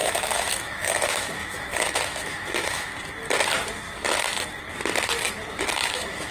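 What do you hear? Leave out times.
Close-up chewing of crunchy banslochan (tabasheer, bamboo silica).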